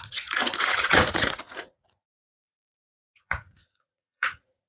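Packaging of a small eyebrow styling soap crackling for about two seconds as it is torn open by hand, then two short clicks.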